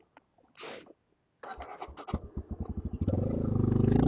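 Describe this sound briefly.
Off-road motorcycle engine revving hard in surges as it is ridden up a slippery mud climb.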